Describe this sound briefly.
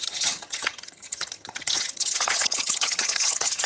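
A small clear plastic wrapper crinkling and crackling as fingers work it open to free a tiny toy figure.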